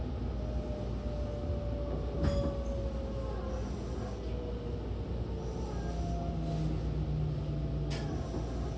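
Tobu 20400 series electric train heard inside the passenger car, its Toyo GTO VVVF inverter and traction motors giving a whine that falls in pitch as the train slows into a station, over steady rumble from the wheels on the rails. Two sharp knocks come from the wheels, about two seconds in and again near the end.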